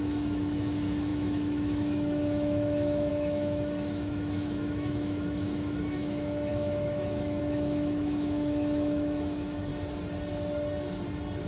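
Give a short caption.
ShopBot CNC router spindle running: a steady whine that drops away and comes back several times, over a constant hiss.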